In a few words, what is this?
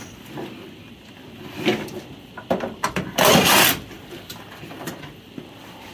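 cordless drill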